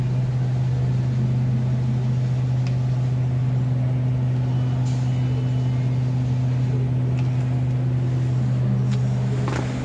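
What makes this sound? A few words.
car engine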